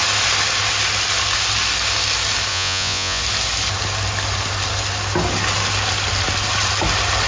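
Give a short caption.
Strips of chicken breast sizzling steadily in hot oil in a pan while being stirred with a wooden spatula, with a few faint knocks of the spatula against the pan.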